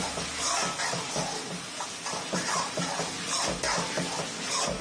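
A spoon stirring and scraping thick masala paste around a metal kadai in irregular strokes.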